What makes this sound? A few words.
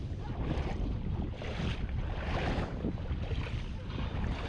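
wading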